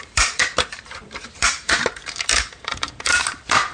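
Hard plastic toy parts of a G1 Powermaster Optimus Prime trailer clicking and snapping as its hinged panels are folded and pushed into place by hand: about ten sharp, irregular clicks.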